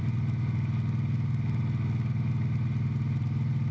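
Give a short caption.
Single-engine light aircraft's piston engine and propeller running steadily at cruise power, a constant even drone heard inside the cockpit.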